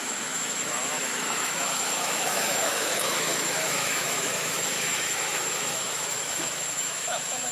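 Outdoor ambience: a steady high-pitched insect drone over a broad rushing background of distant engine noise, which swells a little in the middle and eases off again.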